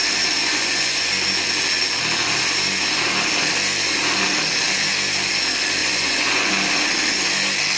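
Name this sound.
angle grinder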